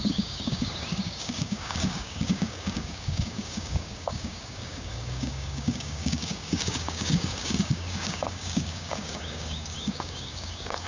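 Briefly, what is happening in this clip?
A young foal's hooves thudding softly and irregularly on grass as it trots and canters.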